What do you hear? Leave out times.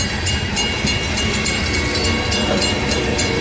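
Freight train passing, a steady noise of its cars running along the rails.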